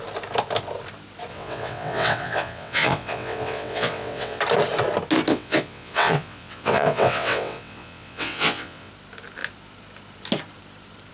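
Acrylic cutting plates, a thin metal die and card being handled on a Big Shot die-cutting machine. It is a string of irregular clicks, taps and short sliding scrapes of plastic.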